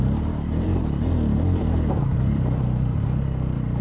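Bajaj Pulsar N160's single-cylinder engine running at walking pace, its pitch rising and falling as the throttle is worked over rough ground.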